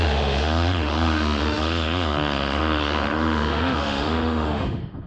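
Dirt bike engine revving hard on a climb, its pitch rising and falling repeatedly as the throttle works. It cuts off suddenly about five seconds in, leaving a duller, quieter rush.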